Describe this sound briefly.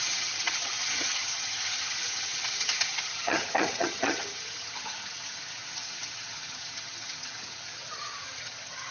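Chopped onions sizzling as they sauté in oil in a non-stick pan, stirred with a wooden spatula.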